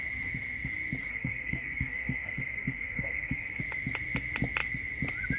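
Dog panting in quick, even breaths, about three a second. A steady high insect drone runs underneath. Sharp clicks and a few short high squeaks come near the end.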